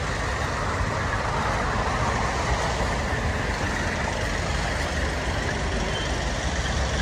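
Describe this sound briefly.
Steady outdoor noise: a low, unsteady wind rumble on the microphone over a haze of road traffic, with no distinct events.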